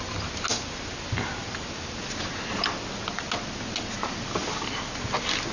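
Scattered sharp metal clicks and light taps of a diesel injector copper-washer puller being worked in the injector bore, with one louder click under half a second in.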